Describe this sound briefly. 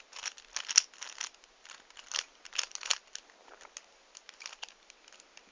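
Plastic Dayan 3x3 speed cube being turned fast by hand: its layers clicking and clacking in quick runs, broken by a few short pauses.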